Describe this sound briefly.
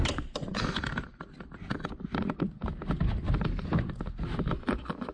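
Irregular knocks, thunks and scrapes of hands working at a sliding patio door's metal frame and an add-on double bolt lock.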